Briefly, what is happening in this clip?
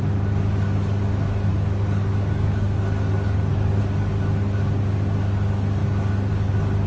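A steady low hum that holds unchanged throughout.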